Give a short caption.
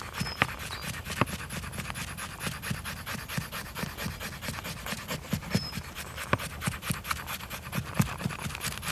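A knife blade shaving down a split wood stick again and again, carving thin curled feathers for a feather stick.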